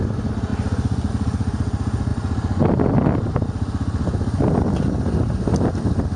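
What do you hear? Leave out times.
Quad ATV engine revving unevenly as it spins its wheels through boggy mud, the pitch rising and falling with the throttle.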